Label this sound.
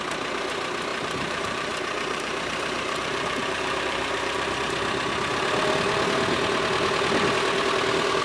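tractor engine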